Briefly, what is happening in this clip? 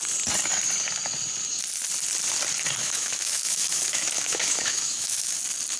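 Irregular crinkling and crackling with sharp snaps, the sound of dry forest material being handled, over a steady high-pitched insect drone.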